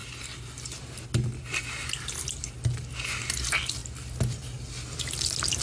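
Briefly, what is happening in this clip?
Slime being squeezed and pressed by hand, with irregular crackling and popping clicks.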